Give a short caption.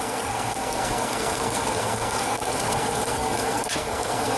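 Omelette cooking in a nonstick omelette pan over a gas flame: a steady sizzle with a few light clicks.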